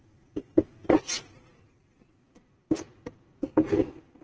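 A spatula scraping and knocking against a nonstick frying pan while stirring a thick semolina-and-milk paste, in short irregular strokes.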